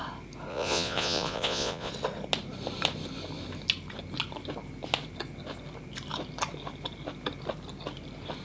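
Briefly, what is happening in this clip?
Close-up eating sounds of mì Quảng noodle soup: wet chewing with many small mouth and utensil clicks.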